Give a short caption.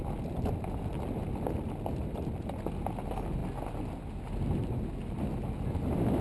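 Wind buffeting the microphone of a bonnet-mounted camera, over a low rumble of a car driving slowly on gravel.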